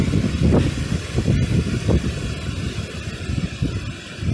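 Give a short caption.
Cyclone-force wind gusting, buffeting the microphone in uneven rumbling surges.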